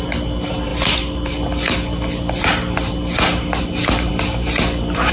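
Stiff game cards being laid down one after another on a table, a light sharp tap about every three quarters of a second.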